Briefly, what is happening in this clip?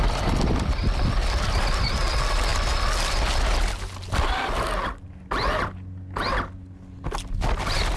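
Electric motor and gears of a 1/18-scale 4WD RC truck whining, with the pitch rising and falling with the throttle as it drives over gravel and grass. It is heard up close from a camera mounted on the truck.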